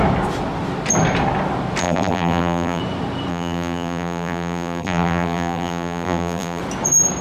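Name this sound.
machinery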